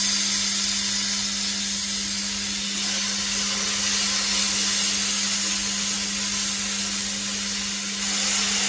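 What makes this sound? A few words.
sizzling meat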